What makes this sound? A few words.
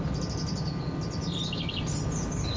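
bird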